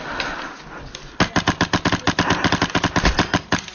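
Airsoft rifle firing a rapid, even string of shots on full auto for about two and a half seconds, starting about one and a half seconds in, after quiet rustling.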